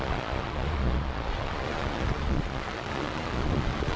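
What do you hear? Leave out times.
Sea surf washing onto a beach, a steady rush, with wind buffeting the microphone in irregular low gusts.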